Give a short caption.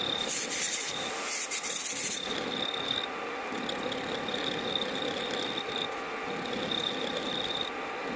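Metal lathe running with a rotating cutter in its spindle milling a slot into a metal workpiece held in a chuck on the cross slide: a steady whine from the machine under a continuous scraping of the cut.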